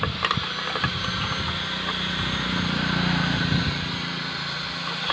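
An engine running steadily, growing louder towards the middle and easing off near the end. A few light metallic clicks come from steel rebar being bent on a hand bending jig.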